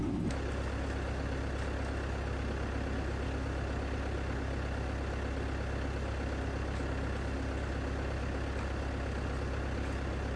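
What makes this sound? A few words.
van engine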